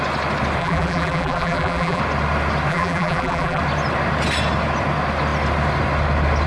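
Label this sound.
locomotive engine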